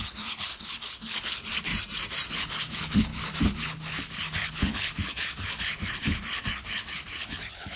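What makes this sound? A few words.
sandpaper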